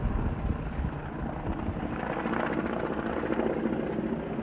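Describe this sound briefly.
NH90 military helicopter flying past, its rotors and twin turboshaft engines making a steady whine whose tones bend in pitch as it passes.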